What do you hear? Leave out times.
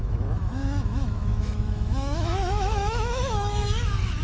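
Electric RC truck's motor whining, its pitch rising and falling in quick glides as it is driven around the dirt track.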